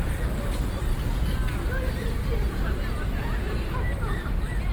Royal Palm Blvd., National Taiwan University - Go to university entrance
walking in the university, Traffic Sound, Bicycle sound
Taipei City, Taiwan, March 2016